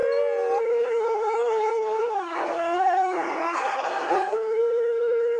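Two wolves howling together, their long wavering howls overlapping at different pitches, one sliding lower while the other holds higher; the sound cuts off abruptly near the end.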